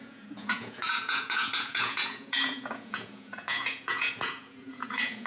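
A metal spoon clinking and scraping against a ceramic bowl in a quick, irregular run of clicks, starting about half a second in, as beaten egg is scraped out of the bowl.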